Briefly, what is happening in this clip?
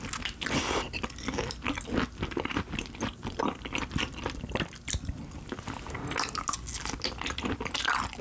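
Close-miked eating of raw dohwa shrimp: wet, sticky chewing broken by many sharp clicks and smacks.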